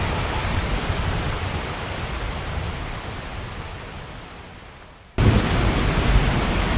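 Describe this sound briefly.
Steady heavy rain with a low rumble underneath.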